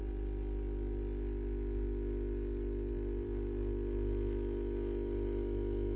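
Pump of an AEG EA150 espresso machine (dimmer-modded) running with a steady buzzing hum as it pushes water into the coffee puck during a bloomed, slowed extraction, before any coffee drips. The hum eases slightly near the end, with a small tick just after.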